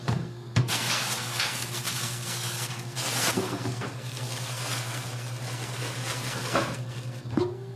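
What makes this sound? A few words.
flour sieving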